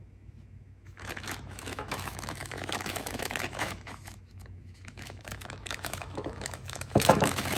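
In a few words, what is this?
plastic bag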